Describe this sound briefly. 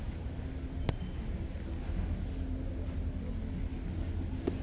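Steady low rumble and hum of a boat engine on the harbour.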